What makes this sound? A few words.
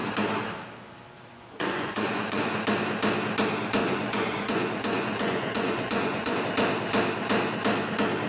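hammer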